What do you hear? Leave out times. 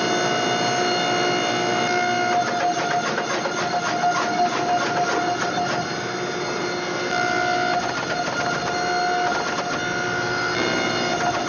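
Hydraulic forging press running as it squeezes a forge-hot steel canister billet flat: a steady pump whine with overtones over a hiss and crackle.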